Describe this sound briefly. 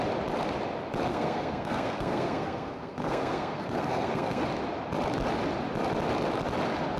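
Aerial fireworks bursting in a rapid barrage.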